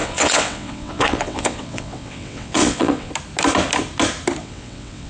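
A run of quick, irregular clicks and light knocks in two clusters, one near the start and a longer one about two and a half seconds in.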